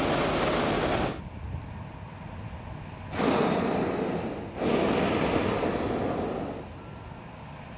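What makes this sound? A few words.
balloon burner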